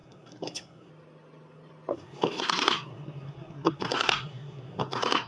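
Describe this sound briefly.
Chisel edge drawn and pressed along a marked line across a wooden plane body, scoring the wood.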